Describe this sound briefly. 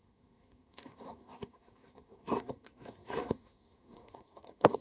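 Small hand digging tool scraping and chopping into loose, dry dirt, a series of uneven scrapes and crunches after a quiet start.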